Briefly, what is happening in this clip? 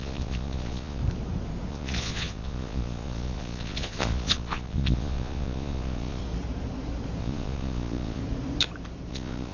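A lighter being struck and cannabis crackling as it burns during a hit, heard as scattered sharp clicks and crackles in small clusters over a steady low outdoor rumble.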